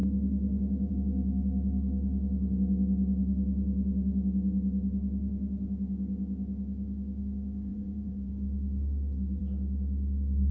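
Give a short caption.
Deep, sustained gong tones with a slow pulsing beat, building in layers.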